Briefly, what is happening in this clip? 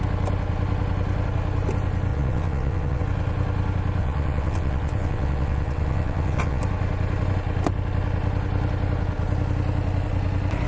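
BMW GS Adventure motorcycle engine idling steadily at an even pitch, with a few light clicks now and then.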